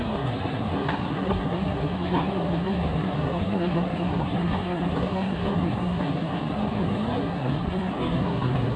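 Steady rain falling, an even hiss with scattered faint drip ticks, over a constant low hum.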